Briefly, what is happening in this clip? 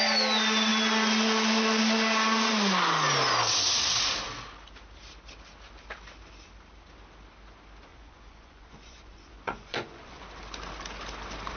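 Handheld trim router running with a steady high whine as it routes an inlay channel into an end-grain wooden board.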